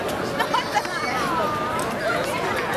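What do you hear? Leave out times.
Crowd chatter: many voices talking over one another at once, none standing out.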